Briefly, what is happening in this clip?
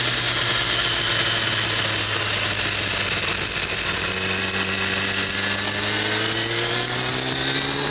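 2006 Kawasaki ZX-10R's inline-four engine heard from a camera mounted on the bike.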